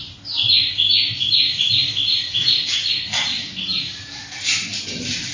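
A bird chirping: a rapid run of short, high notes, about four or five a second, that stops after about three and a half seconds. A couple of short scratchy sounds follow near the end.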